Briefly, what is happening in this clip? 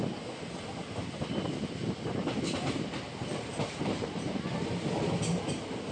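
Passenger train running on the rails: a dense rumble with the clickety-clack of wheels over rail joints and a few sharp clicks.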